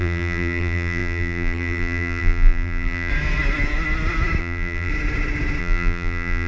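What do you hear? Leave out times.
Rotax hire kart engine heard onboard at racing speed, its note repeatedly climbing as it accelerates and dropping as it lifts for corners.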